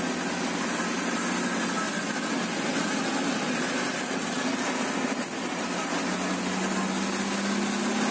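Bus running, heard from inside the cabin: a steady engine hum under continuous road and wind noise, with the low engine note growing steadier about six seconds in.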